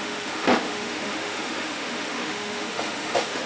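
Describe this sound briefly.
Hot oil sizzling steadily in a small electric deep fryer as seafood fries, with a few sharp pops and crackles.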